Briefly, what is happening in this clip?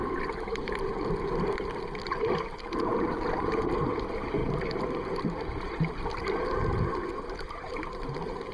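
Muffled water sloshing and gurgling around a camera held underwater.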